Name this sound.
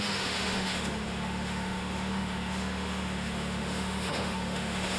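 snowmobile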